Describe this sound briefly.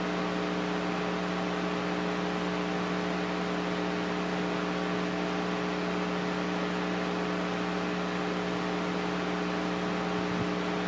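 Steady electrical mains hum in the recording's sound system, a low hum of several steady tones over faint hiss, unchanging throughout.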